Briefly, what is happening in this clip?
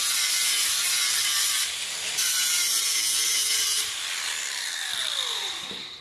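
Cordless angle grinder grinding the steel bars of a combine key stock grate clean to prepare them for welding, in long passes with four brief breaks where the disc comes off the metal.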